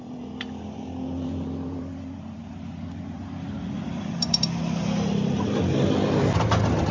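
A motor vehicle engine running in the background, a low steady hum that slowly grows louder, with a few light clicks about four seconds in.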